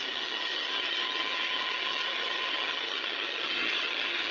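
Steady rushing noise of road traffic.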